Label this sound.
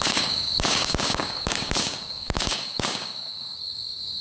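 firecracker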